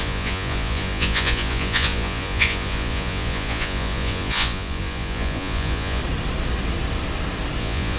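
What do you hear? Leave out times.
Keystrokes on a computer keyboard as a short search phrase is typed.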